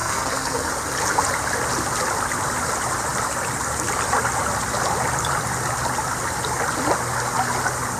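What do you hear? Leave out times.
Shallow river rippling and splashing over stones and riffles in a steady, even flow.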